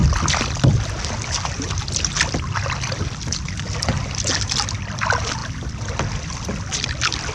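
Kayak paddle strokes splashing and dripping, with water lapping at the hull; the loudest stroke comes about a second in.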